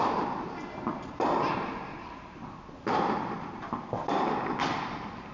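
Tennis balls struck by rackets and bouncing on an indoor court during a rally: about five sharp pops, each trailing off in the echo of a large hall.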